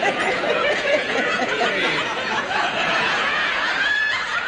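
Laughter: a woman chuckling and giggling, with other voices mixed in.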